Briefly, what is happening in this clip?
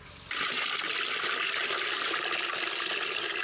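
Water poured from a brass pot into a large metal cooking pot: a steady stream splashing into the water already in the pot.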